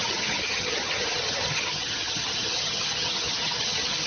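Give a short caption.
Belt grinder running with a steel knife blade held freehand against the moving abrasive belt, grinding a bevel: a steady, even hiss.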